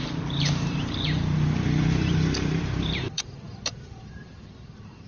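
An engine running steadily as a low hum, with high falling chirps over it; about three seconds in it cuts off suddenly, leaving a quieter background with a few sharp clicks.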